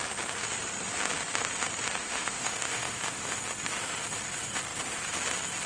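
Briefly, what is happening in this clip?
A 36-inch gold sparkler burning with a steady fizzing hiss and many small sputtering crackles.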